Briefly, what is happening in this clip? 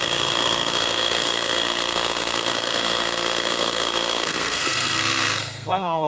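Dekton DK-2603BL cordless rotary hammer drill boring a 10 mm masonry bit into a block of bluestone, running steadily with a high whine.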